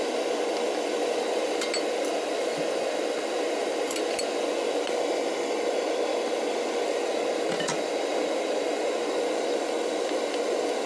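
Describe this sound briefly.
A wooden spatula clicks and knocks now and then against a frying pan as a stir-fry is tossed and stirred, over a steady whooshing noise with a constant low hum.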